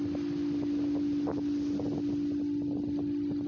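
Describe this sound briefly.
Singing bowl sounding one steady, sustained low tone, with wind buffeting the microphone.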